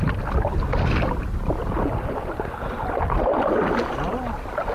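Kayak paddle dipping and splashing, with water lapping and swishing along the hull of a moving sit-on-top kayak, in uneven strokes.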